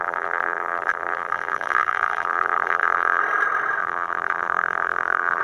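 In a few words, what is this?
model train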